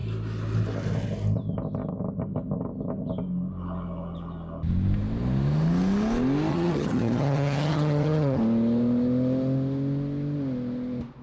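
BMW M4 Competition's S58 twin-turbo straight-six through an Akrapovic titanium exhaust. It idles steadily, then gives a run of sharp pops. About five seconds in it revs up hard, its note rising with a short dip in pitch midway, then holds a high steady note before cutting off suddenly near the end.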